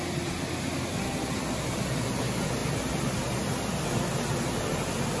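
Water pouring over a low concrete dam spillway into a pool: a steady rushing that grows slightly louder.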